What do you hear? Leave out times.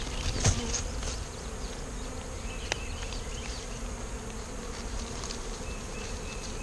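A honey bee swarm buzzing steadily, heard close up at the clustered swarm on a peach limb.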